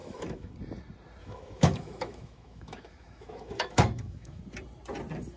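Two sharp knocks about two seconds apart, with lighter clicks and rattles between them, from handling the toolbox and fittings in a ute's rear tool canopy.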